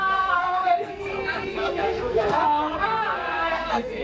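Speech only: several women's voices talking over one another, with laughter.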